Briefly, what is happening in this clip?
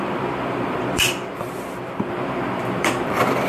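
A cardboard mailing box being handled and cut open with a knife.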